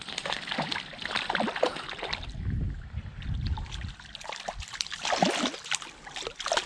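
A small hooked trout splashing and thrashing at the river's surface over steadily rippling water, with many irregular splashes.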